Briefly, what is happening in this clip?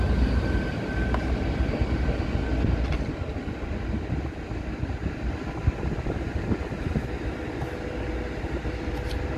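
Two coupled Arriva Stadler FLIRT multiple units passing empty, with a steady low rumble of wheels on track.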